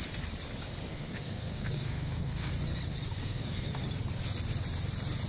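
Steady high-pitched chirring of insects in grassland, with a low rumble of wind underneath.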